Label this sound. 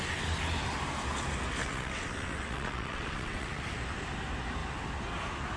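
siren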